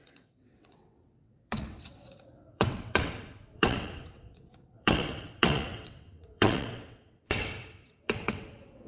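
About ten sharp metal-on-metal knocks, irregularly spaced and each ringing briefly, starting about one and a half seconds in, as a steel rod is tapped against the shaft bush and bearing in the opened crankcase of a Hero Splendor Plus engine.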